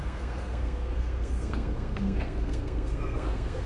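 City bus engine idling with a steady low rumble while the bus stands in neutral with the handbrake on, with faint voices and a few light knocks over it.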